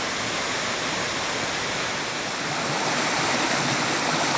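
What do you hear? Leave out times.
Small waterfall rushing steadily over rock ledges, a continuous roar of falling water.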